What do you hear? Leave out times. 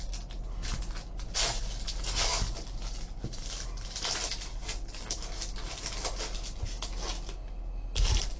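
Foil trading-card pack wrappers crinkling and tearing as packs are opened and handled, with irregular bursts of rustle.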